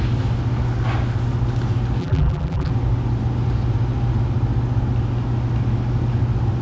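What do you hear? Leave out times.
Steady low hum of room ventilation equipment running, with a few faint rustles of movement.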